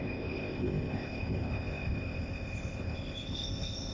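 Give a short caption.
An MF 01 Paris metro train running into the station on steel wheels, with steady running noise and a high steady whine.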